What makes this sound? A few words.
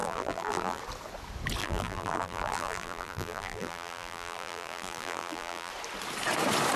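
river water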